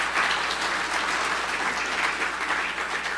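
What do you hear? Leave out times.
Congregation applauding, a dense patter of many hands clapping.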